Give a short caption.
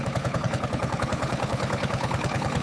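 Ursus tractor's single-cylinder two-stroke hot-bulb engine running under load as it pulls a weight-transfer sled, with a steady knocking beat of single firing strokes.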